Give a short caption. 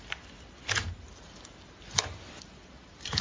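Slime being pressed and squished by hand.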